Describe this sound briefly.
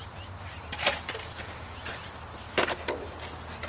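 A shovel working compost into a plastic nursery pot. There are a few sharp separate scrapes and knocks.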